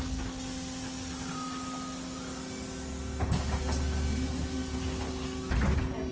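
Electric trolleybus standing at a stop on battery power, its electrical equipment giving a steady hum. A low rumble with a few clicks starts about halfway through, and a loud knock comes near the end.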